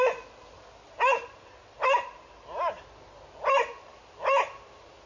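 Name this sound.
dog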